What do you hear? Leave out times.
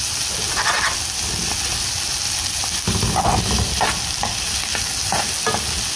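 Chopped onions frying in oil in a metal frying pan, sizzling steadily. A spoon stirs them around the pan, giving scattered scrapes against the pan.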